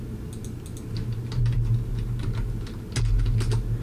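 Typing on a computer keyboard: scattered, irregular keystrokes, with a faint low hum underneath.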